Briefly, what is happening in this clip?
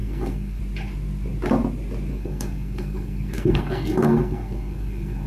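LEGO bricks being handled and pressed together: scattered light clicks and taps.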